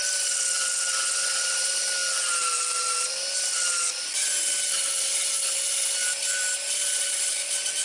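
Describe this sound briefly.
Power tools working an aluminum rack plate, heard as several short clips.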